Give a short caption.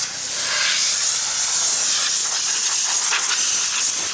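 Compressed-air blow gun hissing loudly in swelling, uneven blasts as it blows standing water out of a freshly washed car's gaps and crevices.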